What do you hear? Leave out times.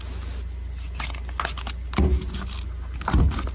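Clear glitter slime being squeezed and poked by fingers in a plastic tub, giving irregular sharp clicks and pops. A low steady hum runs underneath.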